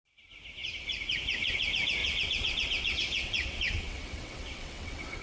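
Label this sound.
bird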